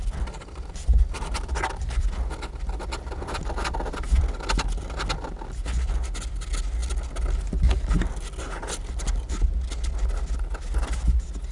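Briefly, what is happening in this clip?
Pen nib scratching across paper in quick, short sketching strokes, with a few sharper ticks along the way over a low steady hum.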